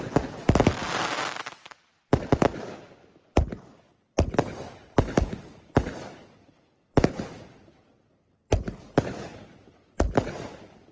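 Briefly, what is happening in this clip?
Consumer fireworks going off on the ground.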